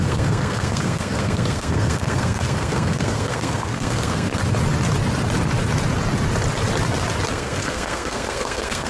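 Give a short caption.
Steady rain with a dense patter of drops.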